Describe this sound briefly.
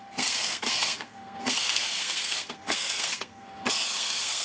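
Wire-feed (MIG) welding arc crackling on steel in many short bursts as tack welds are laid.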